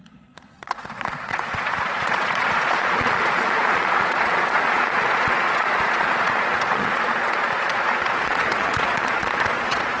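Audience applause: a few scattered claps, then full, steady clapping from about half a second in, easing off slightly near the end.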